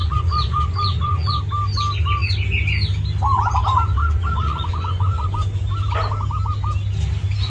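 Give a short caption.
Zebra doves (perkutut) cooing in an aviary.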